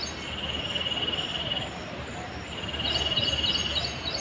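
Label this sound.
insect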